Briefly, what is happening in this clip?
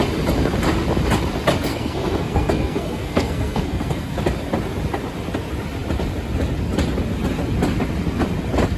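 Heritage railway coach running along the track, its wheels rumbling steadily with scattered clicks over rail joints and pointwork.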